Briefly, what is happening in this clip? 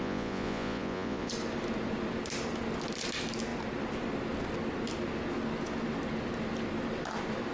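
Hands cracking and peeling boiled blue crab and crawfish shells: scattered sharp cracks and snaps.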